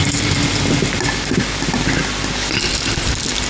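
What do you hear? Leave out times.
A pause in Quran recitation over a PA system.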